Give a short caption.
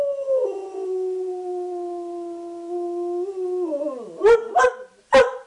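Greyhound rooing.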